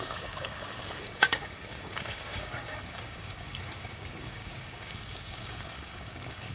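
Hot oil sizzling steadily in a kadhai as fried potato tikkis are lifted out, with one sharp knock about a second in.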